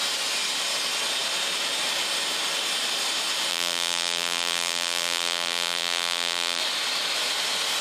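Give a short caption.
Table saw running steadily as it rips a mahogany block lengthwise.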